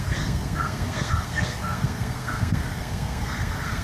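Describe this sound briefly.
Sandhill cranes calling.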